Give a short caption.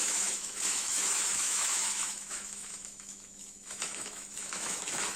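Small plastic bags of diamond-painting resin drills being handled.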